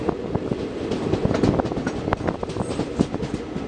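Passenger train coach in motion, heard from its open door: a steady running rumble with the wheels clattering over the track in many sharp clicks and knocks, thickest in the middle.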